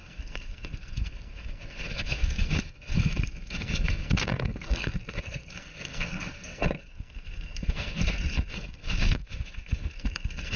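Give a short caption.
Downhill mountain bike running over rocks and roots.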